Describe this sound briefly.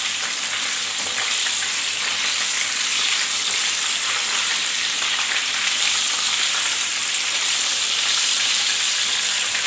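Chicken nuggets frying in hot oil in a frying pan: a steady sizzle with small scattered crackles.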